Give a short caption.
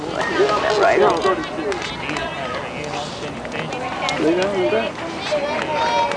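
Indistinct voices of several people talking and calling out in the background, none of it clear enough to make out, with a few short clicks.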